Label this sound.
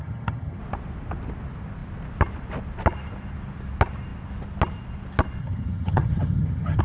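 basketball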